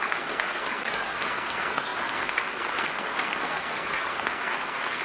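Large audience applauding steadily, a dense mass of hand claps.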